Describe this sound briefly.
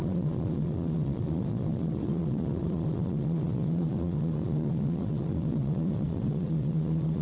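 2006 Suzuki GSX-R1000's inline-four engine running through a full carbon/titanium Yoshimura exhaust while cruising at steady revs.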